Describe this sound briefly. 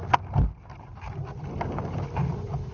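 Wind buffeting the microphone of a balloon-tethered camera rig, with many irregular knocks and scrapes as the rig swings and rubs on its line.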